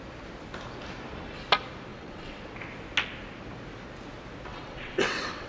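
Snooker balls clicking: a sharp click of the cue striking the cue ball, another click about a second and a half later as it hits a ball, then a longer, noisier knock near the end as it cannons into the reds.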